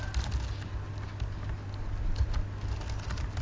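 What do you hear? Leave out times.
Computer keyboard being typed on: irregular quick key clicks over a steady low electrical hum.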